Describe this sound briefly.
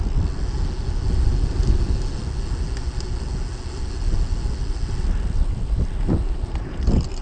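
Wind buffeting the microphone of a bicycle-mounted camera while riding.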